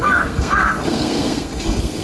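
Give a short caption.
A crow cawing.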